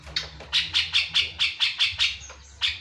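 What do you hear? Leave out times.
Cucak jenggot (grey-cheeked bulbul) singing in long runs of fast, rapidly repeated notes.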